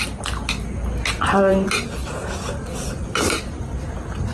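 Utensils clicking against dishes several times at irregular intervals, with a short voiced hum about one and a half seconds in.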